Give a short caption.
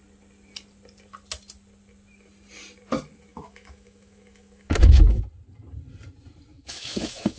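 Light clicks and taps of a metal spoon against a stainless mesh sieve and frying pan as cooked beef mince is pressed to drain.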